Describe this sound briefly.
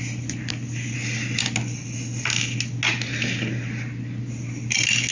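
LEGO bricks and pieces clicking and clacking as they are handled: a few separate sharp clicks.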